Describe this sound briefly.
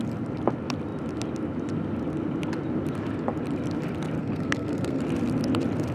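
A Helsinki city tram approaching on snowy tracks.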